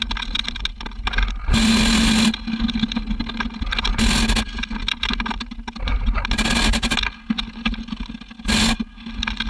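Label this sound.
balloon burner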